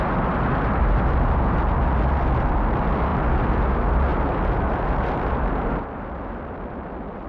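Rocket engines firing at liftoff: a loud, steady rumble with heavy bass. About five and a half seconds in it drops suddenly to a quieter, thinner rumble, as of the launch heard from far off.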